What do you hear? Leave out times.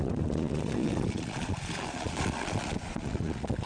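Wind buffeting the microphone, over splashing water as English springer spaniels run through the shallows.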